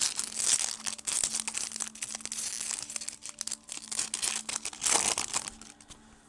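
Foil wrapper of a 2008 Upper Deck Baseball Heroes card pack crinkling and tearing as it is opened by hand, with one louder crinkle about four and a half seconds in.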